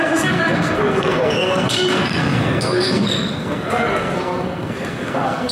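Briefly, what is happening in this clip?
Live basketball game in a large gym: the ball bouncing on the hardwood amid players' indistinct calls and shouts, all echoing in the hall.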